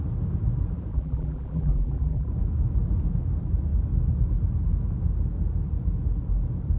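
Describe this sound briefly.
Cabin noise of a Volkswagen Jetta with a 1.4 TSI turbocharged four-cylinder, driving: a steady low rumble of engine and road.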